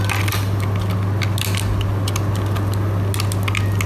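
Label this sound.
toy handling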